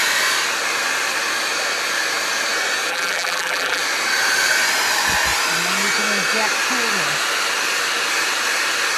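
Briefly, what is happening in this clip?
Conair Cord-Keeper hand-held hair dryer running steadily, blowing air through its concentrator nozzle: an even, unbroken whooshing hiss.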